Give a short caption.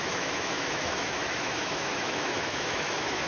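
Heavy tropical rain pouring down steadily, falling off a roof edge and splashing into standing water on the ground.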